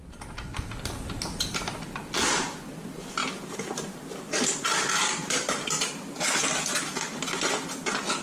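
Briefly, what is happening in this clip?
Aluminum foil crinkling and crackling as a welded foil pouch is pulled open and flattened by hand: irregular bursts of sharp crackles.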